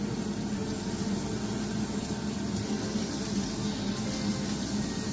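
Chicken thighs sizzling in hot olive oil in a frying pan as they are laid in skin side down, a steady even frying hiss with a low hum underneath.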